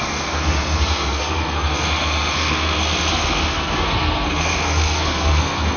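Steady low rumble of a girder transport-and-erection machine running as its front support leg travels into position on the pier.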